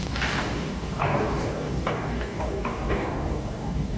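A horse cantering on arena sand: one sharp crack right at the start, then a string of lighter, irregular hoofbeats and knocks.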